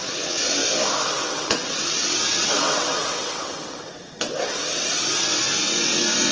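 Sno-Way snow plow's DC pump motor, freshly fitted with a new bearing and brushes, powered from jumper-cable clamps. A sharp click as the clamp makes contact, then the motor spins up with a rising whine and runs steadily. It sags and slows toward the middle, another click comes, and it spins up again and runs on.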